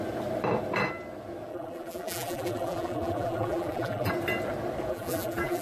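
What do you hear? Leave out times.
Wooden spoon stirring spaghetti in a stainless-steel pot, knocking and clinking against the pot.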